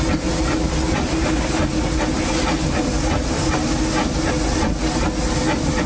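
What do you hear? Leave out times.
Cab sound of the C.K. Holliday, a 4-4-0 steam locomotive, running: a loud, steady rumble and hiss.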